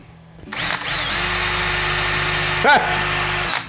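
Ryobi cordless drill running steadily for about three seconds as the bit bores through a plastic plate, with a brief rise and fall in pitch shortly before the motor stops. The bit is one the user judges the dullest in the set.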